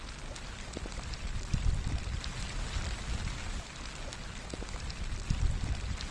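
Steady rain falling outdoors, with many individual drops striking close by. Gusts of wind rumble in twice, about two seconds in and again near the end.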